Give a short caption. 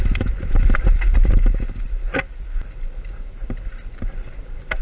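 Mountain bike riding fast down a dirt singletrack: a heavy low rumble of rushing air and trail on the camera's microphone, with scattered rattling knocks and clicks from the bike over bumps.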